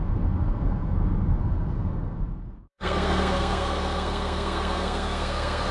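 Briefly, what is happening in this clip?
Cabin noise of a Nissan X-Trail e-Power at highway speed, a steady low road and tyre rumble.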